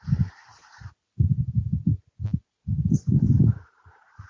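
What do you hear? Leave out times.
Stylus writing on a tablet, picked up by the microphone as irregular low thuds with a faint scratchy hiss.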